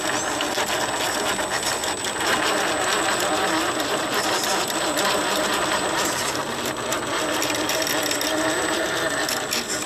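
Axial SCX10 III JT Gladiator RC crawler's electric motor and geared drivetrain whining as it crawls slowly up a steep rock, the pitch wavering with the load. A few light clicks come in the second half.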